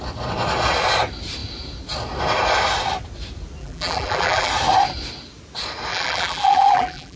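Sharpie permanent marker drawn across paper in a series of short outlining strokes: a faint scratchy rubbing, each stroke about a second long, with brief squeaks of the felt tip about four and a half and six and a half seconds in.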